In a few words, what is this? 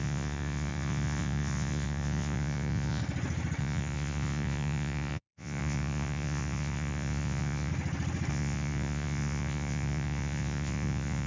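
boat engine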